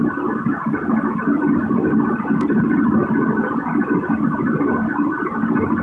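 Steady low background room noise with a faint hum, and one faint click a little under two and a half seconds in.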